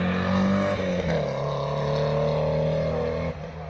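Front-engined Porsche four-cylinder race car accelerating hard up the hill-climb course, its engine note dropping about a second in at a gear change, then pulling steadily before fading as the car moves away near the end.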